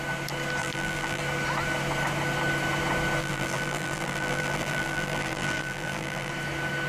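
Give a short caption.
Boeing 737-700's CFM56 jet engines running, heard inside the cabin as a steady hum with several whining tones.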